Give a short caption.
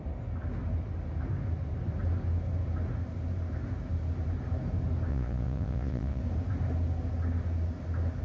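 Tokyo Monorail rubber-tyred straddle-beam train running along its line, heard from inside the front cab: a steady low drone with a faint regular ticking.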